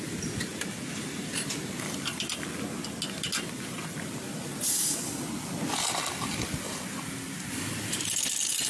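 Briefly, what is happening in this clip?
Coal being loaded by hand through the small metal firebox door of a coal-burning live-steam model locomotive: clicks, rattles and scrapes of lumps against metal.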